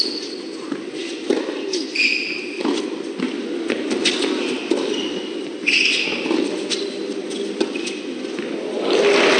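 Tennis rally: crisp racket-on-ball strikes with short grunts on some of the shots, over a hall's steady background hum. About nine seconds in, as the point ends, the crowd breaks into applause and cheering.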